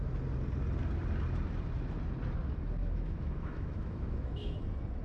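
Street traffic noise dominated by a steady low engine rumble from motor vehicles close by, with a brief high-pitched squeak near the end.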